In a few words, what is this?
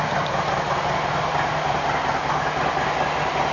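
motorcycle engine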